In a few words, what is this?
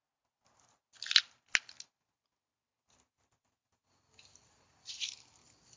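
rustling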